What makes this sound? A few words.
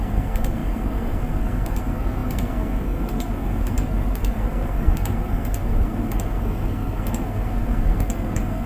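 computer mouse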